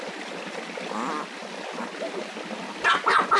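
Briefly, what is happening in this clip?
Old English Sheepdog puppies at play: only faint background for most of the time.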